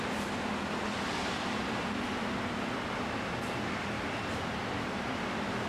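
Steady drone of injection-moulding plant machinery: running electric pump motors and the moulding machine give a continuous hum under a broad, even rushing noise that does not change.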